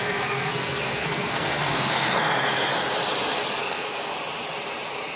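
Plastic hose extrusion line running: a steady mechanical rushing noise with a faint hum that grows quieter over the last two seconds.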